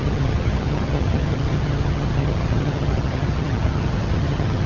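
Steady wind rushing over the camera microphone, a deep, even hiss.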